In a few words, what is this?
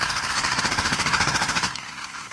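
toy engine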